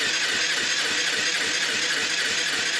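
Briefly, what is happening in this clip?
Electric starter cranking a 2001 Honda Foreman's single-cylinder engine for a compression test, with the throttle wide open and a gauge in the spark plug hole.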